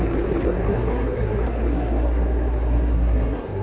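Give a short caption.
Bobcat T590 compact track loader's diesel engine running under working load, its speed dropping and picking up again several times as the machine works and moves, with a few sharp knocks.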